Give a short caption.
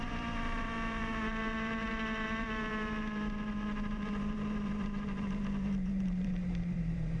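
Sport motorcycle engine at speed.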